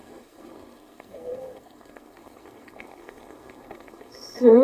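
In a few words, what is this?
cooking pot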